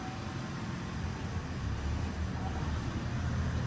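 A steady low mechanical hum with no distinct events.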